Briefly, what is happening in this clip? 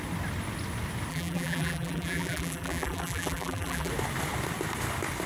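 Outdoor ambience: faint, indistinct voices of people close by over a steady low rumble.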